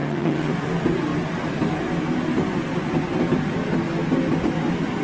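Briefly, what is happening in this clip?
Paint booth ventilation fans running: a steady, even rumble.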